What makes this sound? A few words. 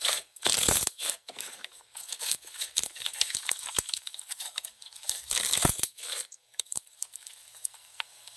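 slime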